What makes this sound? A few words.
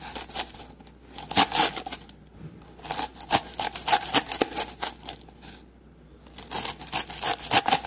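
knife chopping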